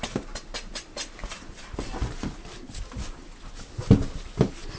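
Bread dough being scraped out of a mixing bowl onto a metal counter and kneaded by hand: a run of irregular soft thumps and pats, the two loudest about four seconds in.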